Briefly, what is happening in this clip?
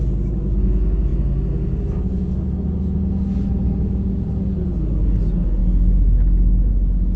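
Interior noise of a MAZ-203 city bus on the move: the engine and drivetrain give a steady low drone.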